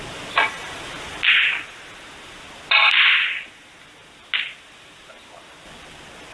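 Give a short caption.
Snooker balls clacking: the cue tip striking the cue ball and ball striking ball, about six sharp clicks that each fade quickly.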